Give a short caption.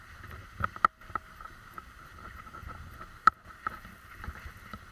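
Bicycle rolling down a snowy track: a steady rolling hiss from the tyres on snow, broken by frequent knocks and rattles as the bike goes over bumps.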